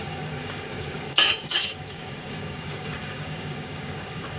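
A stainless steel bowl clinking twice against metal as parboiled chicken hearts are tipped from it into a pot of soup, the two sharp clinks ringing briefly about one and a half seconds in. A steady low hum runs underneath.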